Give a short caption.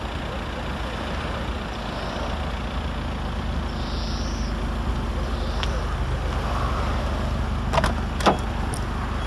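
Peugeot 206 engine idling steadily, a low even hum.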